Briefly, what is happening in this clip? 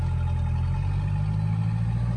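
Turbo diesel engine of a diesel-swapped Mazda B3000 pickup, heard from inside the cab while driving: the engine rises in pitch under acceleration and drops back several times, with steadier stretches of running between.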